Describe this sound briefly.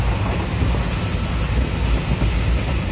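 Running noise of a moving Indian Railways passenger train heard from inside the coach: a steady low rumble and rattle through the open window.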